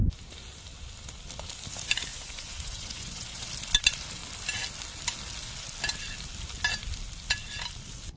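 Food frying in hot oil in a pan, a steady sizzle broken by sharp pops and clicks. It starts abruptly just under half a second in and cuts off shortly before the end.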